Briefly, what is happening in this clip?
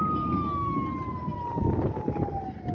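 A siren giving a single wail.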